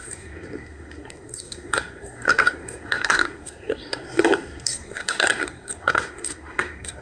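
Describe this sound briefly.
Slate pencil being bitten and chewed: a long, irregular string of sharp crunches and snaps as the stick breaks between the teeth.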